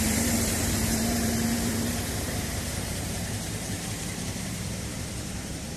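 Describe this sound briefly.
Colas Rail class 56 diesel locomotives on a Rail Head Treatment Train passing at close range.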